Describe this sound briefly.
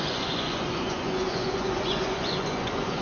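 Steady outdoor background noise with faint high-pitched chirps now and then.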